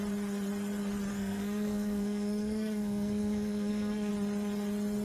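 Quadcopter drone's motors and propellers whining steadily in flight, heard from the drone itself, the pitch wavering slightly as it manoeuvres.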